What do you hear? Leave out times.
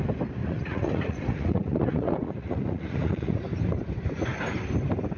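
Empty Hino dump truck driving slowly over a rough dirt track: a steady rumble from the diesel engine with rattling from the steel bed, and wind buffeting the microphone.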